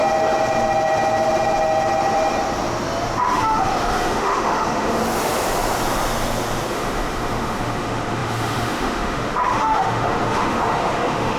Meitetsu Nagoya Station / 名鉄名古屋駅